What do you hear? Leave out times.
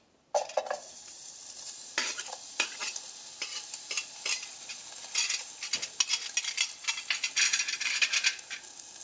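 Wood fire in a small folding box stove (Bushbox LF) crackling.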